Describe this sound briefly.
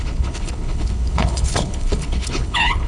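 A door creaking slowly on its hinges.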